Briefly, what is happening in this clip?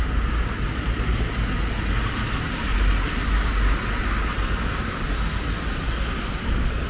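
Rainy city street ambience: a steady hiss of rain and traffic on wet roads over a low rumble.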